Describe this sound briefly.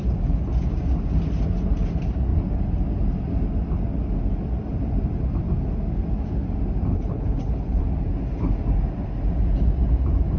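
Interior noise of a moving TTC transit vehicle.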